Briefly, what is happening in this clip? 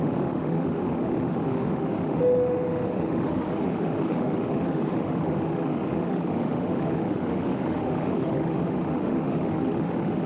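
Jet airliner cabin noise during the takeoff roll and liftoff: the engines at takeoff power and the wheels on the runway make a steady, loud rumble.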